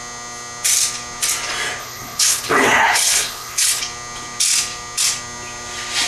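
A steady electrical hum throughout. About half a second in, a series of roughly eight short hissing bursts begins, with a longer one near the middle.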